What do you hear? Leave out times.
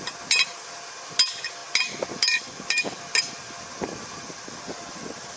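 Hammer striking steel.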